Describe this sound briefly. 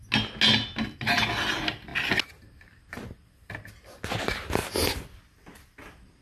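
Metal arm of an Amazon Basics full-motion articulating TV wall mount being handled and swung out, with irregular clinks, rattles and rubbing of its joints.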